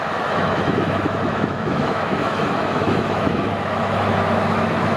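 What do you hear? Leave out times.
New Holland Versatile 9684 four-wheel-drive tractor's big diesel engine working under load while pulling a ripper.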